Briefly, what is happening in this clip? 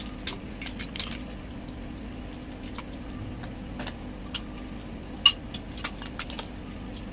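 Scattered light clicks and clinks of chopsticks and tableware against bowls and food containers during a seafood meal.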